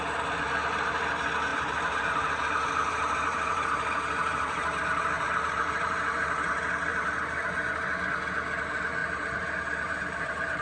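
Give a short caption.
HO scale model freight train running past, led by a pair of diesel locomotives.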